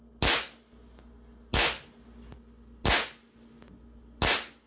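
Crosman 2240 CO2 air gun firing four pellet shots, each a sharp crack, evenly spaced a little over a second apart.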